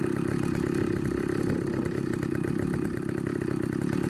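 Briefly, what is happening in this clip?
Chainsaw engine running at a steady, fairly high speed.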